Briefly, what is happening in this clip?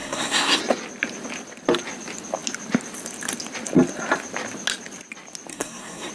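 Close-up eating sounds: chewing and lip smacks, with fingers picking and scraping food scraps off a metal plate, making scattered sharp clicks at irregular intervals. A faint steady high-pitched whine sits underneath.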